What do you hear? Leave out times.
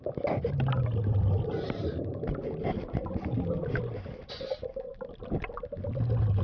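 A diver breathing through a regulator underwater.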